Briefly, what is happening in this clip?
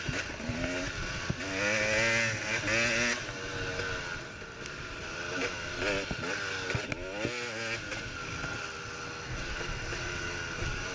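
KTM 300 XC two-stroke dirt bike engine revving hard and falling off again and again as the rider works the throttle and gears, with knocks and rattles from the bike over rough ground.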